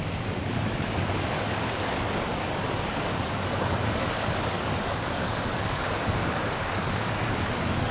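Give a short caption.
Small surf breaking and washing along a sandy shore, mixed with wind buffeting the microphone: a steady rushing noise.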